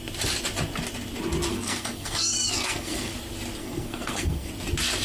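A kitten mews once, a short high call that rises and falls in pitch about two seconds in. Around it are scratching and rustling sounds as it clambers over the edge of a cardboard box.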